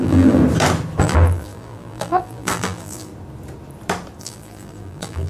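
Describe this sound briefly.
Metal kitchen tongs clicking and tapping against a tray while slices of raw chicken breast are turned over.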